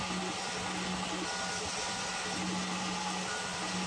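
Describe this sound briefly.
Belt grinder running with a 120-grit belt while a forged steel hatchet head is pressed against it at the contact wheel: a steady hiss of abrasive on steel over the motor's low hum, the grind moving on from 36 grit to a finer finish on the radiuses.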